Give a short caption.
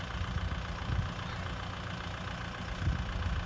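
Kubota M6040SU tractor's diesel engine running steadily, with irregular low thumps scattered through it.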